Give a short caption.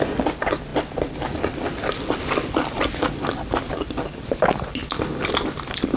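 Close-miked chewing of a crispy fried Vietnamese egg roll, with a run of irregular crunches of the fried wrapper between the teeth.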